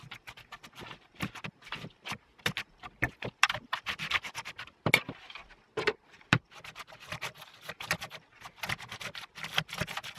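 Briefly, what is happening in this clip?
Fried donuts being rolled and pressed in cinnamon sugar in a metal baking tray: gritty scraping and rubbing, with irregular clicks and knocks of metal trays and a wire skimmer.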